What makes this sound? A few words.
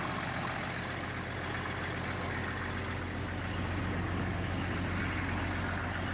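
tractor engine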